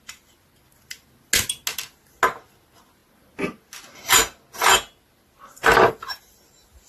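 A series of sharp metal clicks and clacks from a small Tonka metal toy truck cab being handled with pliers and knocked against a hard table. There are about seven clicks, with the loudest from about four seconds in, the last as the cab is set down.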